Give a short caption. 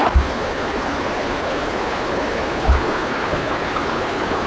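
Shallow rocky stream running steadily, with splashing as hands and a bamboo basket are worked through the water.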